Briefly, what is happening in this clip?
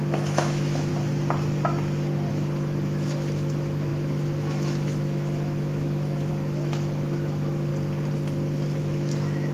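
A steady low hum, with faint wet squishes and a few light clicks as hands press a chopped filling into a slit lamb spleen.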